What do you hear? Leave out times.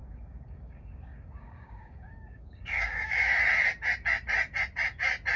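Jungle fowl cackling.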